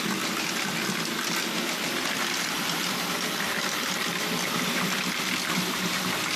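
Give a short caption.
HO scale model freight train running along its track: a steady mechanical hum from the locomotive models with dense fine clicking of the wheels over the rails.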